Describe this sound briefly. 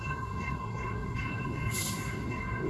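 Railroad grade-crossing warning bell ringing steadily while the crossing signals flash, warning of an approaching train, over a low background rumble.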